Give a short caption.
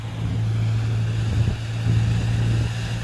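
A steady low hiss.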